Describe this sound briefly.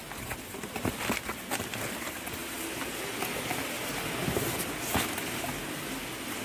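Cardboard box flaps and plastic wrapping being handled and pulled open, with scattered sharp clicks and crinkles over a steady background noise.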